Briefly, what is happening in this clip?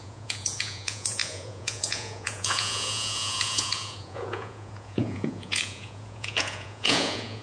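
Relay module clicking sharply several times as the remote switches its channels.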